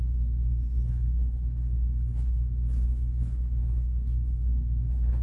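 Steady low hum with no change in pitch or level, and a few faint clicks and rustles about halfway through and again near the end.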